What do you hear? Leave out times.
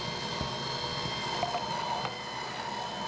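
Electric cold press (slow masticating) juicer running steadily while juicing apples: a constant motor hum with a steady high whine, and a few faint ticks as the fruit is ground.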